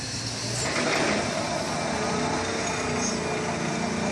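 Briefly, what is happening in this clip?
Doosan DX420 excavator's diesel engine and hydraulic pumps running steadily as the tilting tunnelling boom is moved.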